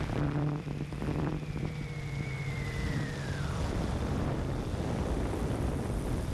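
Yuneec Typhoon G quadcopter's propellers and motors buzzing, picked up by its own onboard camera, with a steady low hum over a rushing noise.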